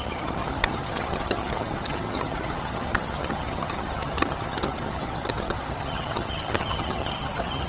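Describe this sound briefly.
Steady rain falling, with individual drops ticking sharply close by. A few faint high-pitched calls come and go in the background.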